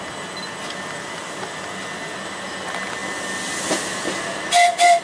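Electric multiple-unit train running in with steady running noise, then its horn sounding two short blasts in quick succession near the end.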